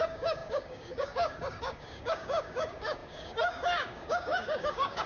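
A man laughing in runs of short, quick 'ha' pulses, several a second, with brief pauses between the runs.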